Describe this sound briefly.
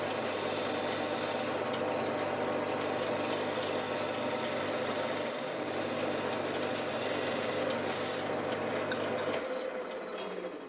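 A few light clicks and knocks as an LED ring is handled against a wooden disc.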